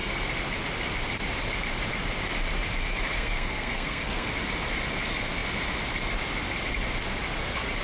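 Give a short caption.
Outboard motor of a small fishing boat running steadily nearby.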